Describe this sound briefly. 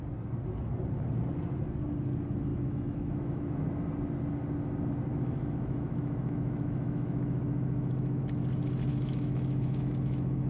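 Running noise of a Super Hokuto diesel limited-express train heard from inside, a steady rumble of the train on the rails.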